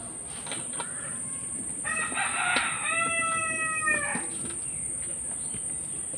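A rooster crowing once about two seconds in: one call of about two seconds with a rough start, then a long held note that drops at the end.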